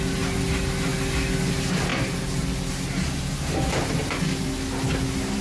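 Steady hum of fish-processing machinery, with a few sharp knocks on the steel table as a large halibut is shifted along it: one about one and a half seconds in and two around three and a half seconds in.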